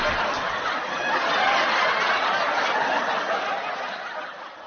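Canned sitcom laugh track: a studio audience laughing together, fading out near the end.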